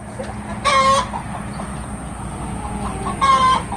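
Young laying hens (pullets) calling: two short calls, one about a second in and another near the end.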